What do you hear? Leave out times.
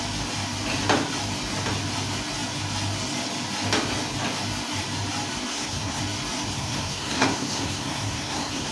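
Small drum coffee roaster running mid-roast: a steady hiss over a low, even hum.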